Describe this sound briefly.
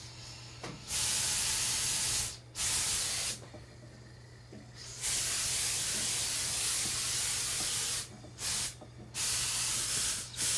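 Hose-fed steam iron blasting steam onto a mink fur coat.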